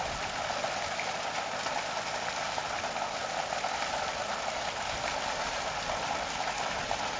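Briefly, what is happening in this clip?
Water pouring from a drainage outfall pipe into a creek.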